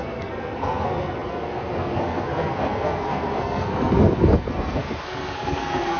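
Subway train pulling into an underground station: running and rail noise with a faint motor whine that slowly falls in pitch as the train brakes, and a brief louder low rumble about four seconds in.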